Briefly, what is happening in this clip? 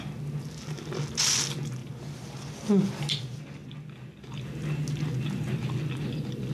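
Close-miked wet chewing and lip smacking on buttery corn on the cob: several sharp wet smacks between quieter chewing.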